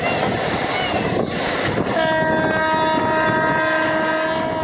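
Running noise of a passenger train heard from on board. About two seconds in, the locomotive horn sounds one steady blast of nearly three seconds, then stops.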